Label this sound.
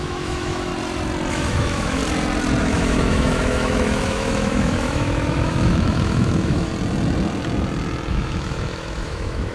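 model airplane engine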